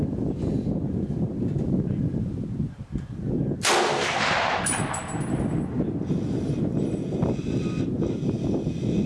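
A single gunshot about four seconds in, with a ringing tail that fades over about a second and a half. A steady low rumble runs underneath.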